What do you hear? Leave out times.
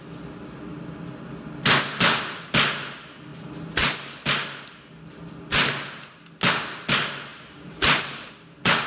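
Gunshots on an indoor range, about three dozen at irregular spacing, often several in quick succession, each with a short echo. A steady low hum sits underneath.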